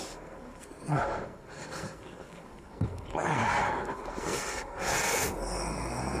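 A sharp click about three seconds in, then a man's loud groaning exclamation that falls in pitch, followed by breathy huffs and sighs.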